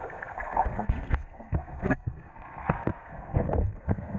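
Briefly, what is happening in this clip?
Swimming-pool water heard underwater through a GoPro's waterproof housing: a muffled, steady churning and gurgling of water stirred by people moving nearby, with small knocks throughout.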